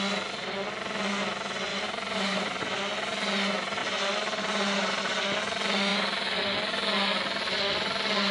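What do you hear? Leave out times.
A machine running steadily.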